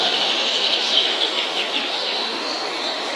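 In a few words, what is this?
songbird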